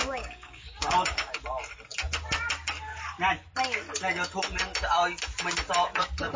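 Quick runs of sharp clicks and clinks from a metal spoon and a plastic bowl being handled, with faint pitched calls or voices behind.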